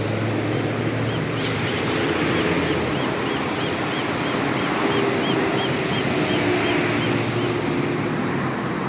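Small ocean waves breaking and washing up a sandy beach, over a steady low hum of distant road traffic. A faint, high, evenly repeated chirp of about three a second sounds through the middle.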